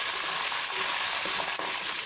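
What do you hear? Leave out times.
Hot oil sizzling steadily in a metal pot as freshly added ginger-garlic paste fries with browned onions and whole spices, stirred with a metal spoon.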